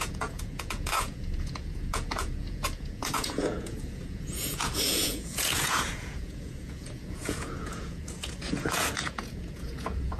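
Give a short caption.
Small plastic clicks and rubbing as a wheel with its rubber tyre is handled and fitted onto the hub of an HPI WR8 Flux RC rally car. The clicks come irregularly.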